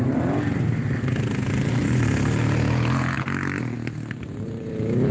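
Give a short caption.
Sidecar motocross outfits racing on a dirt track, their engines revving up and falling away in pitch as they accelerate out of corners and change gear.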